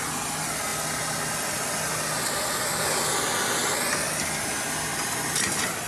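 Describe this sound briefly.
Brazing torch flame hissing steadily as it heats copper refrigerant line joints.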